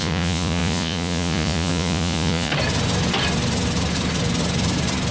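Gardner diesel engine of a County Donegal Railways railcar running steadily at low speed, with a background hiss. Two sharp knocks come about two and a half seconds in, half a second apart.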